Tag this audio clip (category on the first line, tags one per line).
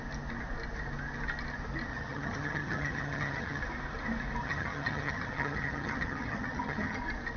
Soundscapes > Nature
phenological-recording
nature
soundscape
field-recording
natural-soundscape
weather-data
Dendrophone
modified-soundscape
alice-holt-forest
data-to-sound
raspberry-pi
artistic-intervention
sound-installation